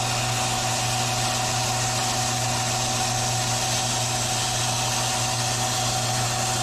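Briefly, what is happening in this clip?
Benchtop belt-and-disc sander running steadily while a hickory block is pressed against the moving belt, grinding it to fine dust. The motor hum carries on throughout.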